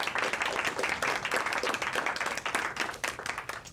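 Audience applauding at the end of a lecture, a dense patter of hand claps that thins out near the end.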